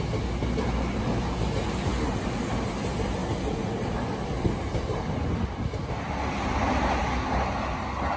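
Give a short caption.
Tokyo Metro 10000-series electric train pulling out of a station: its traction motors whine, rising in pitch as it gathers speed, over a steady rumble of wheels on rail.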